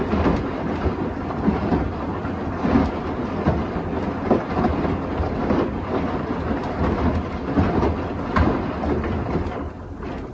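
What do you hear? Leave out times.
Beko washer-dryer drum tumbling a wet, foamy load in the wash phase: irregular sloshing and slapping of water and laundry inside the drum.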